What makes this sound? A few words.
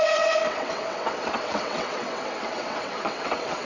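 steam train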